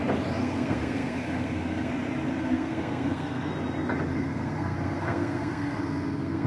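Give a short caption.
Doosan DX225LCA hydraulic excavator's diesel engine running steadily as it digs.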